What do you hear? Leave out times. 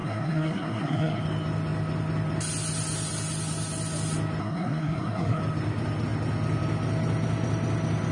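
Narrow-gauge ZDM diesel locomotive's engine running with a steady drone and a high whine that slowly rises in pitch as the train gets under way.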